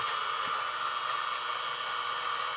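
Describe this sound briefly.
Mini mill's spindle motor running steadily at speed just after being switched on: a constant whine with several steady high tones.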